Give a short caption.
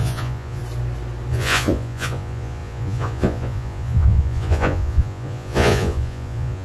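Oil-bonded casting sand (Petrobond) being scraped off a sand-casting flask and pushed around a metal sheet tray, with scraping and crumbling broken by about seven sharp knocks of the flask and scraper against the tray.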